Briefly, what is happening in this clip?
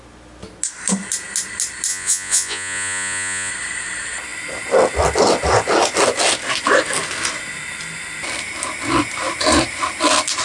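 Knife sawing through a crusty baguette on a wooden cutting board, in repeated back-and-forth strokes. A quick run of about nine sharp clicks comes first.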